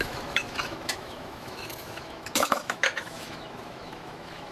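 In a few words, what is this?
hammer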